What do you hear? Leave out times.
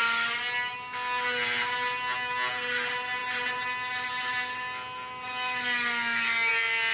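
Cordless rotary tool running at high speed with a steady whine, grinding into the steel of the front frame to notch it out.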